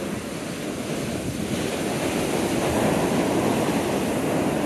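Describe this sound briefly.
Rough, storm-driven ocean surf: waves breaking offshore and white water rushing up the sand in a steady wash of noise.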